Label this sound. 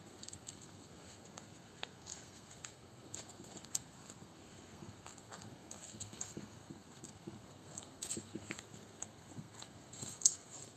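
slime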